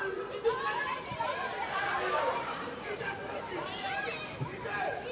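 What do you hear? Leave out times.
Several people shouting and calling out over one another, continuously.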